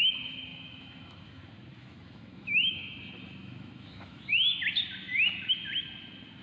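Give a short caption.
Common ioras singing.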